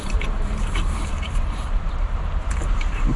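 A person chewing a big mouthful of burrito, with faint scattered mouth clicks and one sharper click near the end, over a steady low rumble.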